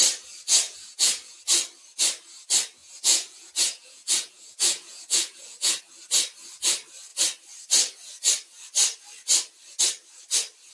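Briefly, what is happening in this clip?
Kapalabhati breathing.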